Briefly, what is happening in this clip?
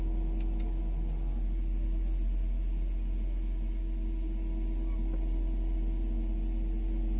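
Fishing boat's engine running steadily with a low hum and a steady tone.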